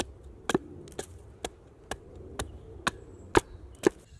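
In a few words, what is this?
axe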